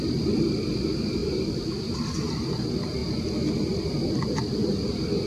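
Insects trilling steadily at a high pitch over a constant low rumble, with a few faint short chirps about two and a half and four and a half seconds in.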